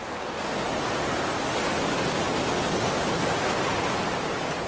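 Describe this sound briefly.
Surf washing in and drawing back.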